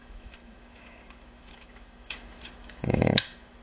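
Hard plastic parts of a large Transformers toy clicking and knocking as they are handled and fitted together, with a louder rustling knock ending in a sharp click about three seconds in.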